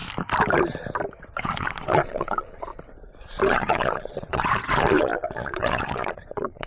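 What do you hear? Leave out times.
Water sloshing and gurgling in irregular bursts.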